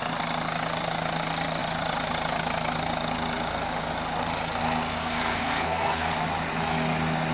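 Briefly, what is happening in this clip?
Helicopter approaching and coming in to a low hover to land: steady turbine and rotor sound growing louder as it draws near.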